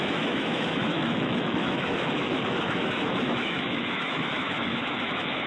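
Steady, loud rushing noise with no distinct events, dull and muffled like low-quality video audio.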